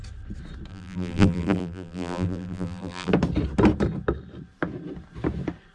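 Irregular knocks, clicks and clunks of things being handled and moved about inside a camper's storage compartment, with the sharpest knock near the end.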